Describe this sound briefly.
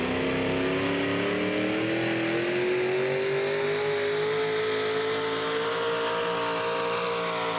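V8 hot rod pulling tractor's engine running hard under load, its revs rising and falling.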